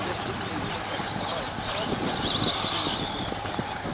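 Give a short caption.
Electric RC off-road trucks racing on dirt. Their motors whine, rising and falling as they accelerate and brake, over tyre noise, with occasional sharp knocks from landings and hits.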